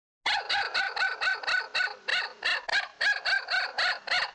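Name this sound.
dog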